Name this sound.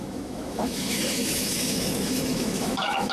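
frying pan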